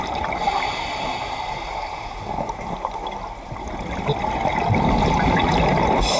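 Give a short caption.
Scuba diver breathing through a regulator underwater, heard through the camera housing: slow hissing inhales and three loud bubbling exhales, the last the longest.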